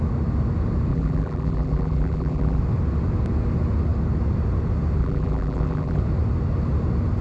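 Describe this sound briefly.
Steady cabin noise of an Airbus A320 in flight, heard from a window seat over the wing: the engines and the airflow past the fuselage make an even, deep rush, with a faint steady hum.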